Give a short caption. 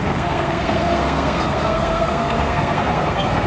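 Heavy diesel earthmoving machinery, a bulldozer and dump trucks, running steadily under load while working soil. Short high beeps come and go over the engine noise.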